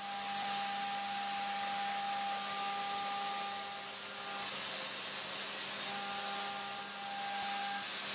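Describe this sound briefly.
CNC machining centre milling SCM415 steel with a 6 mm carbide end mill spinning at 12,000 rpm under oil-mist coolant. A steady whine of the spindle and cutter sits over the constant hiss of the oil mist, and the tones break off and resume as the tool moves between passes.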